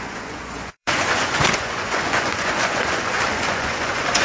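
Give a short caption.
Scattered sharp clicks and knocks from handling a studio monitor speaker and its strap on a stand, about six spread out over a steady background hiss.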